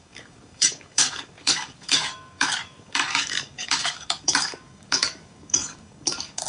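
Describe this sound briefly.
Metal spoon and fork clinking and scraping on a dinner plate while eating, in a long run of irregular sharp clinks with short gaps, some leaving a faint ring.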